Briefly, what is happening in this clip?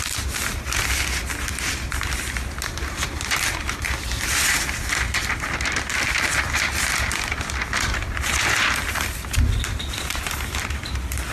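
Sheets of pattern paper rustling and crinkling as they are picked up, turned, folded and pressed flat by hand on the table, with many short crisp crackles.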